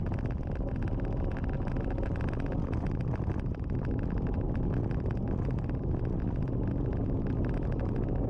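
Bicycle tyres rolling over a gravel track, a steady crunching rattle over heavy rumble from wind and vibration on the microphone.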